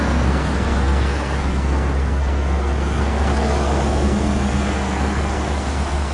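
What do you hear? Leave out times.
Small surf breaking and washing up a sandy beach.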